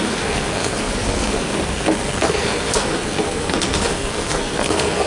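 Hand ratchet clicking as it loosens an 8mm bolt on a motorcycle's clutch master cylinder clamp: light, irregular clicks.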